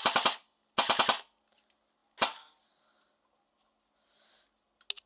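Airsoft M4 electric gun (AEG) with its stock basic Chinese motor, M100 spring and 7.4 V LiPo battery, firing on full auto: two short rapid bursts of a few shots each, then one more shot about two seconds in.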